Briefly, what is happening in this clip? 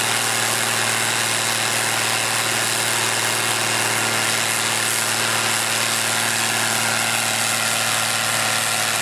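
Case IH farm tractor's diesel engine idling steadily.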